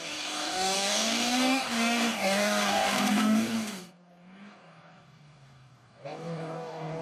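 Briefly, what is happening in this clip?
Rally cars, among them a Volvo 240, driven hard on a gravel stage. The engines rise and fall in pitch through the gears in about four separate passes, each cutting off suddenly.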